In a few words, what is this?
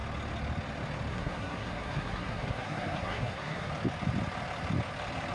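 truck engine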